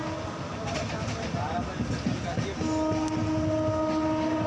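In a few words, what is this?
train horn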